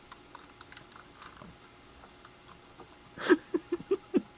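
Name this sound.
keyboard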